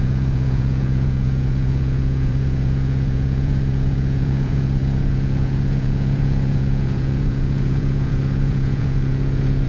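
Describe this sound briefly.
Mooney light aircraft's piston engine running steadily on a ground test run after months of standing unused.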